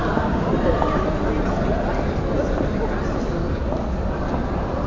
Linz, Österreich - altstadt
Altstadt nachts, Linz